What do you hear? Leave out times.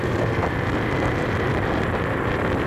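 Wind buffeting a handlebar-mounted microphone on a moving Honda motor scooter, gusting unevenly, with the scooter running at road speed underneath.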